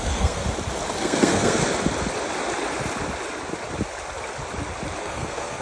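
Wind gusting against the microphone in uneven low rumbles over a steady rushing hiss.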